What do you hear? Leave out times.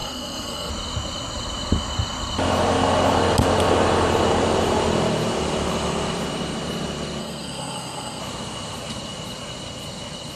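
Crickets and other insects chirring steadily in a high, even drone.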